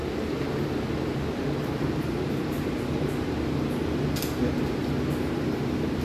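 Steady hum of an electric fan running, even throughout, with one faint click about four and a half seconds in.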